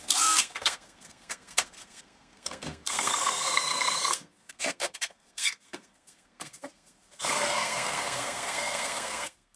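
Workshop power tools running in three short bursts, about a second, then about a second and a half, then about two seconds long, with scattered clicks and knocks in between.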